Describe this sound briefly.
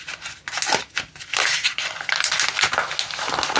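Paper wrapper being peeled and torn off a bar of soap by hand: dense crinkling and tearing that comes in two long spells with a pause between them. It opens with a few short knocks as a soap bar is picked up from the pile.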